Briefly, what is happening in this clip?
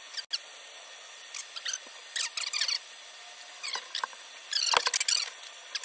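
Plastic MRE pouches and drink bags crinkling and rustling in irregular bursts as they are handled, with a few sharp knocks on the table.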